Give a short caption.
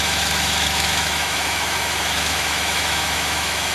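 Challenger II ultralight aircraft's engine and propeller droning steadily in flight, heard from on board with a constant rush of wind.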